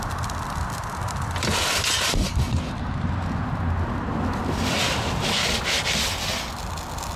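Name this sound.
pizza oven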